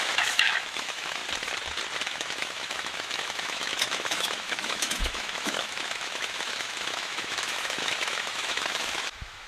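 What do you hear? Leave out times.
Wood fire crackling and popping in a small metal tent stove.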